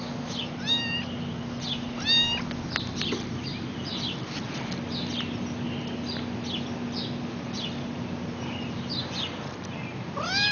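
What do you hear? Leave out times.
Orange tabby kitten meowing: a few high, thin mews scattered through.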